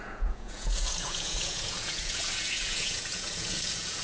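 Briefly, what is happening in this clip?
Kitchen tap running onto a gutted brook trout and splashing into a stainless steel sink as the fish is rinsed out.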